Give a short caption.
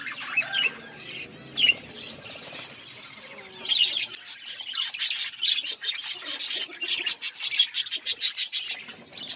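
A flock of budgerigars chattering: many overlapping high chirps, warbles and squawks, with brief lulls.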